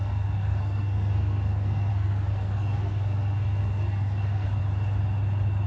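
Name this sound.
elevator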